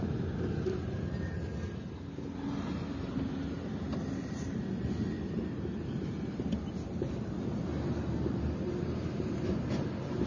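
UD Quester truck's diesel engine running as the truck rolls slowly, heard from inside the cab as a steady low rumble.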